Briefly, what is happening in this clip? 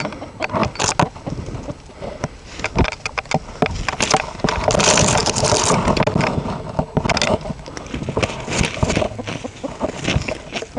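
Handling noise and rustling of branches: a scattered run of clicks and knocks.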